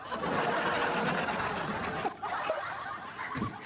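Laughter, continuous, with a high squeal falling in pitch right at the start.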